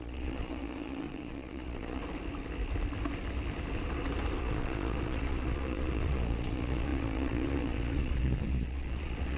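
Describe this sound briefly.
Mountain bike riding at speed: steady wind rushing over the microphone mixed with the rumble and hum of the tyres on paving.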